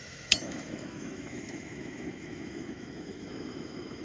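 Canister gas stove being lit: one sharp ignition click about half a second in, then the burner catching and running with a steady low rushing sound.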